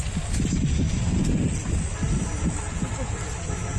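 Irregular low puffs of breath and rubbery rustling as long rocket balloons are blown up by mouth, dying away about two and a half seconds in.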